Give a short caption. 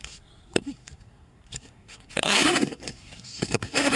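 Metal hose clamps and rubber vacuum hoses being handled and fitted in an engine bay: a string of small clicks and scrapes.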